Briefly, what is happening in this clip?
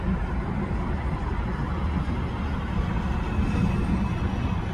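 Twin-engine jet airliner on approach to land.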